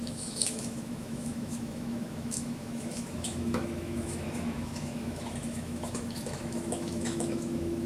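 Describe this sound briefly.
A dog chewing and smacking on clementine segments: wet, squishy mouth sounds with many short sharp clicks, over a steady low hum.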